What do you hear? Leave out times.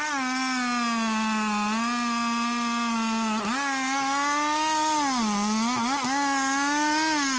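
Large chainsaw at full throttle cutting into a big tree trunk, its high engine note repeatedly sagging and recovering under load.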